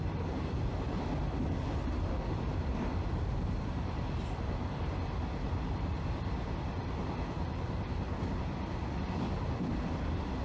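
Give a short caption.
Old JNR 455-series express-type electric train heard from inside the car while running: a steady low rumble of wheels on rail with scattered knocks.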